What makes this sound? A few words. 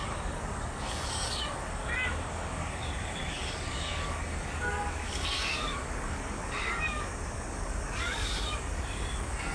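kitten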